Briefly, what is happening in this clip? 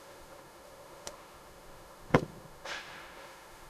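Small objects knocking as they are set down on a wooden camp table.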